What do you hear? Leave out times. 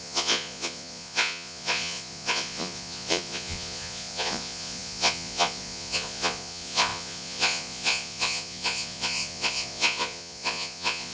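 Kitchen food-prep sounds.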